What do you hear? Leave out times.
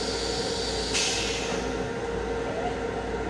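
Stainless-steel train toilet flushing.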